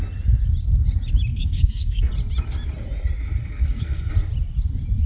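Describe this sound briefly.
Small birds chirping and calling in short, rapid notes over a steady low rumble.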